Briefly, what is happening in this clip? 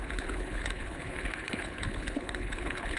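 Mountain bike riding fast down a dirt forest trail: continuous tyre and wind rush with frequent rattling knocks from the bumps.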